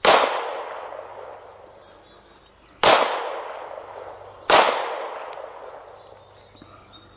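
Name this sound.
pistol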